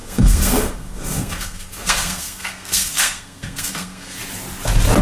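Handling thuds: a large wooden cradled panel set down flat on a table with a thud just after the start, faint scrapes and clicks of movement, then a louder thump near the end.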